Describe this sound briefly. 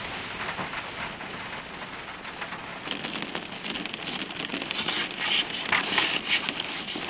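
Heavy rain pattering steadily on the shelter's roof.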